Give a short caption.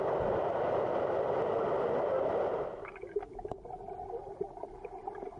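Stream water rushing over rocks, loud and steady.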